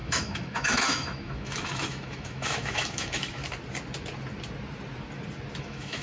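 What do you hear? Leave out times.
Irregular metallic clicks and clacks of the roll bar kit's grade 5 bolts being handled and set into the holes of the roll bar's steel base plates and the floor pan. A few louder clacks ring briefly.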